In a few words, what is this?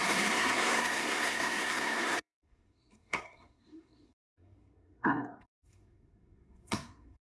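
mixer grinder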